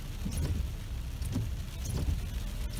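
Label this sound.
rain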